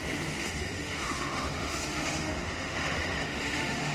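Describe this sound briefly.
Several two-stroke racing kart engines running as a pack of karts races past on track.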